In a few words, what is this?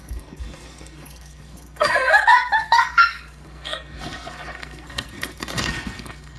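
laughter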